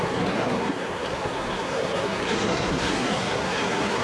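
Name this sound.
surf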